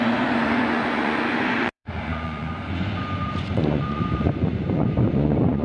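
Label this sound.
motor grader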